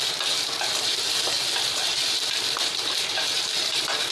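Mustard seeds, urad dal and a dried red chili sizzling in hot groundnut oil in a stainless steel kadai, a tempering, with a spatula stirring in the pan. A steady hiss is broken by scattered sharp clicks, the loudest near the end.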